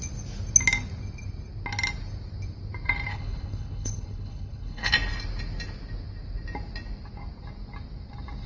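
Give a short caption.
Small metal hardware (bolts, nuts and washers) clinking and knocking against a wooden block as it is handled: scattered light clicks in several short clusters, over a steady low hum.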